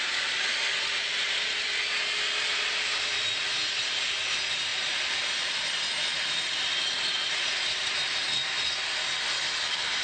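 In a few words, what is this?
angle grinder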